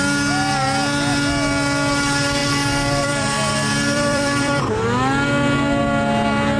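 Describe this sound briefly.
Supercharged Arctic Cat 800 C-TEC2 two-stroke twin snowmobile engine revving under load, its pitch rising and falling with the throttle.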